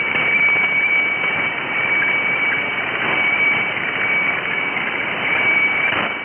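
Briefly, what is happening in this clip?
Shortwave radio receiving the HSW64 Bangkok meteorological radiofax on 7395 kHz: one steady high tone from the fax signal over loud hiss and static, dipping briefly in a few short fades.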